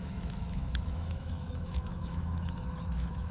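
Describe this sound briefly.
A steady low rumble of wind and handling on a body-worn microphone, under a faint, steady, high-pitched insect drone, with scattered small clicks.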